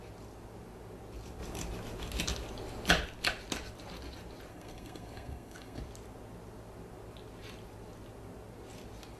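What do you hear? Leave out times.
Curved fillet knife cutting a coho salmon into steaks, crunching through the backbone in short, scattered crunches and sharp clicks.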